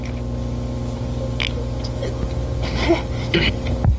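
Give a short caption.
A man weeping into a microphone: sniffing and catching his breath in short ragged bursts.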